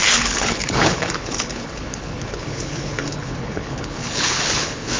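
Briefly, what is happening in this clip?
Plastic bags crinkling and rustling as bundles of raw human hair are handled. The sound comes in short bursts.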